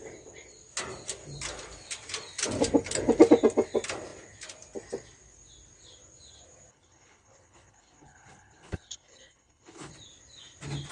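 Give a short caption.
Gamefowl chickens clucking in several short, rapid bouts, with scattered sharp clicks between them and a faint steady high whine underneath.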